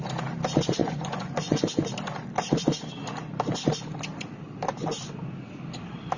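Stihl 070 two-stroke chainsaw being pull-started: about seven hard yanks on the recoil starter rope roughly a second apart, each a short whir of the rope with the engine turning over against compression, without catching into a steady run. The engine is freshly rebuilt and being test-started, and the pull is heavy because the parts are new.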